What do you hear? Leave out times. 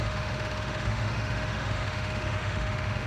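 Steady outdoor background rumble with a faint steady hum, the kind of noise that wind on the phone's microphone and distant traffic or machinery make.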